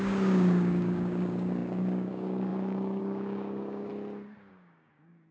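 Aston Martin DB4 GT Zagato's straight-six engine pulling at high revs on a steady note as the car goes by, loudest about half a second in, then fading away over the last second or so.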